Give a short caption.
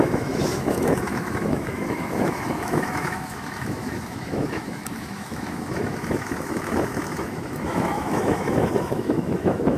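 John Deere 333E compact track loader's diesel engine running with an RSE backhoe attachment digging.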